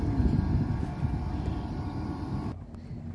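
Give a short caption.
Outdoor crowd noise with voices and a steady hum.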